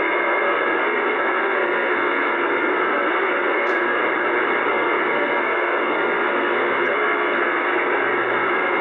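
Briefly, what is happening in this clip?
Steady static hiss from a Uniden Bearcat CB radio receiving channel 28 on AM, with no voice on the channel.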